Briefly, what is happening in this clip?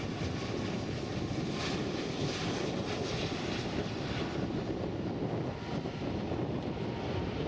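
Jet engine noise from an Airbus A330-243, whose engines are Rolls-Royce Trent 700 turbofans, coming in to land: a high whine over steady engine noise as it passes close on final approach, continuing through touchdown and rollout.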